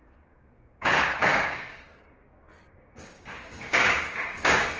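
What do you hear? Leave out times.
Pneumatic nail gun firing into pine frame wood: each shot is a sharp crack with a short hiss of air.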